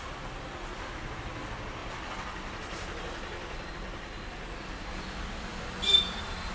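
Steady rumble of passing road traffic, with a brief high-pitched chirp near the end.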